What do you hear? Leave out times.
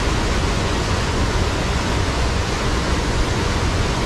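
River water pouring over a low dam into whitewater, a steady rushing noise with no break.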